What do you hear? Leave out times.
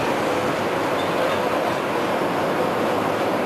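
Tram running, heard from inside the passenger cabin: a steady rumble of wheels and body.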